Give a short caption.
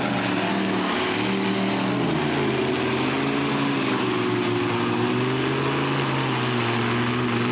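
Lifted mud truck's engine revving hard without a break, its pitch repeatedly rising and falling as it churns through deep mud, with mud spraying off the tyres.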